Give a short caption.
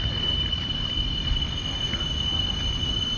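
Steady high-pitched drone of forest insects, one unbroken tone, over a low rumble.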